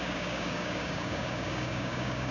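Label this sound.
tractor engine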